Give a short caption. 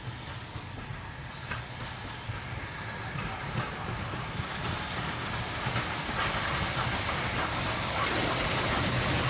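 Ivatt class 2MT 2-6-2 tank steam locomotive No.41312 approaching with a train. It runs with a steady hiss of steam over a low rumble, growing louder throughout.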